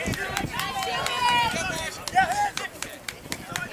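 Men's voices shouting calls across an outdoor rugby sevens pitch, overlapping and loudest in the first half.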